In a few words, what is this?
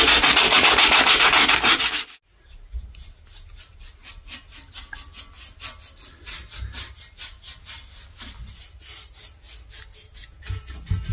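sandpaper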